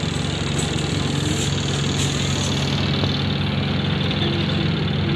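A motor running steadily, a low even hum.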